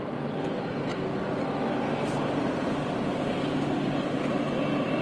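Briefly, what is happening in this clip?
Diesel locomotives of an approaching Norfolk Southern freight train: a steady engine drone with a held tone, growing gradually louder as the train nears.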